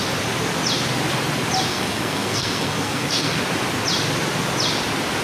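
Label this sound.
bird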